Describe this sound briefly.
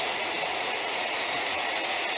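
A long freight train of high-sided open wagons rolling past on the rails, with a steady rumble and clatter of wheels.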